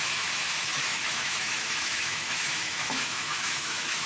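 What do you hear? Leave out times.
Raw chicken pieces sizzling in a hot oiled wok with carrots and onions.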